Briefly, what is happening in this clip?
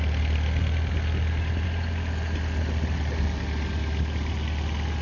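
Caterpillar D2 crawler tractor's diesel engine running steadily under load as it pulls a trailed disc plough through stubble.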